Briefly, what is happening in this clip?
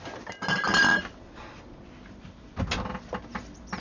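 Glass bottles clinking and knocking together as they are taken out of a fridge, with the fridge door and shelves handled.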